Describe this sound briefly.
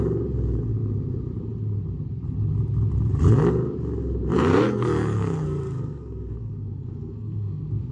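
LS1 V8 in a Pontiac Firebird running through Speed Engineering 1-7/8-inch stainless long-tube headers and a 3-inch stainless true dual exhaust, heard from behind the quad tips.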